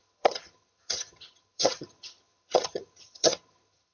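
Chinese cleaver slicing fresh chili peppers on a wooden chopping board, with a sharp knock of the blade hitting the board about every three quarters of a second.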